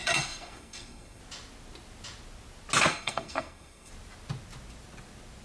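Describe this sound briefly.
Metal clinks and clatter as the Accusump's oiled piston meets the rim of its anodized cylinder and is worked into the bore.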